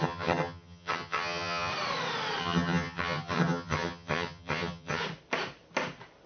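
Cordless drill driving 4-inch drywall screws through rough-sawn wooden strapping. A few short bursts, then a steady run of about a second and a half whose pitch falls as the screw bites into the wood, then a string of short bursts, about three a second, as it is driven home.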